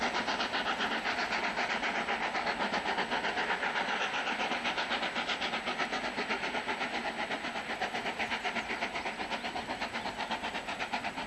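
Steam locomotive working hard under load, its exhaust beating in a rapid, even rhythm as it hauls a train of carriages. It grows gradually quieter from about halfway through as the train moves away.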